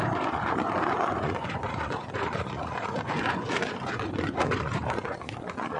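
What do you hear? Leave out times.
Wooden motorboat under way: a steady engine drone under water rushing and splashing along the hull, with wind buffeting the microphone.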